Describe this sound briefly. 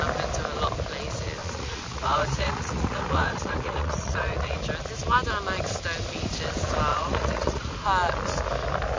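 Wind buffeting a phone's microphone, a heavy, continuous low rumble, with voices talking intermittently over it.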